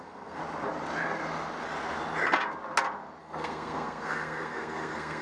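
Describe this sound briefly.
Steady rushing noise of motorway traffic below.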